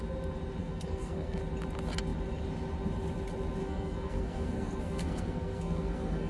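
Jet airliner cabin noise as the plane rolls on the ground: a steady low rumble with a constant whine from the turbofan engines.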